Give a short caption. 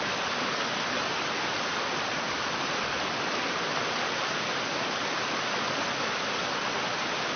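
Shallow river running steadily over rocks and stones, an even rushing sound with no single events.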